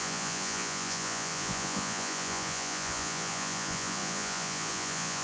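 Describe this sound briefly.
Steady background room noise, an even hiss with a low hum, broken by a few faint clicks and taps.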